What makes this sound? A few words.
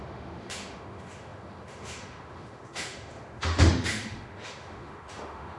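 thump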